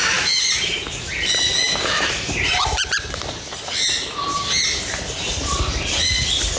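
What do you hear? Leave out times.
Parrots squawking and chattering, many harsh calls overlapping, with a few sharp clicks in between.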